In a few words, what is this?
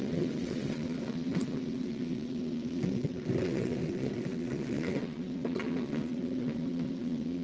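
excavator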